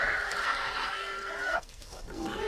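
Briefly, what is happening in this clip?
Wild hog squealing loudly while caught and held by catch dogs.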